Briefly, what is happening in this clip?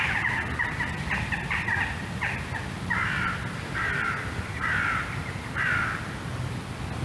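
Wild animals squabbling in the woods at night: a fast run of calls, each falling in pitch.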